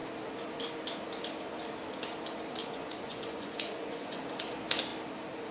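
Light, irregular clicks and ticks of a small screwdriver working the terminal screw of a plastic fluorescent-tube lampholder while a wire is fastened into it, over a faint steady hum.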